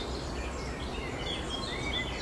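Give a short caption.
Outdoor woodland ambience.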